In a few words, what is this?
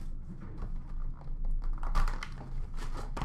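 card pack wrapper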